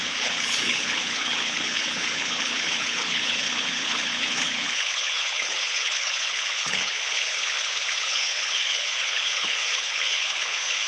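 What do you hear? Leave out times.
Steady rushing of a flowing stream.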